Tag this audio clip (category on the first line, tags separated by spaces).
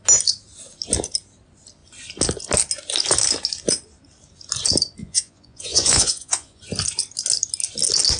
Sound effects > Human sounds and actions
equipment army feet knight foley baldric harness outside foot armour stepping footsteps medieval armor steps military straps patrol footstep keys work cling step walking kit guard mountaineering escalade heavy walk